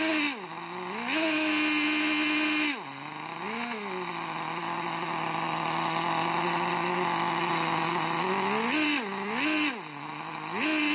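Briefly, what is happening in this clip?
Small two-stroke nitro model engine running fast with no propeller, a high buzzing note whose revs dip and climb back again and again while it is adjusted by hand.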